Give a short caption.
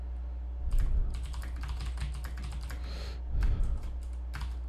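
Keystrokes on a computer keyboard as a short command line and commit message are typed, a run of light clicks.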